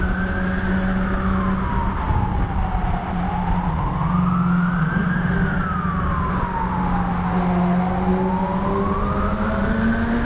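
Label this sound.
ambulance siren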